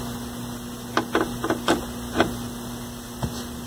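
A small glass vacuum tube, a 10KR8, is pushed into a tube tester's socket, giving about six small sharp clicks and taps over a couple of seconds. A faint steady mains hum from the tester runs underneath.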